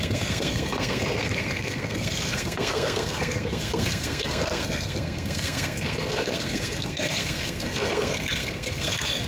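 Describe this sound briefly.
Water scooped and poured from a plastic jug, splashing and trickling into the fish-filled hold of a wooden boat, with a few sharp knocks over a steady low rumble.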